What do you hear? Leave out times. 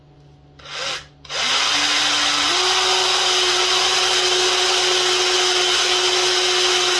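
Electric drill with a long twist bit boring into a block of wood: a short blip of the motor.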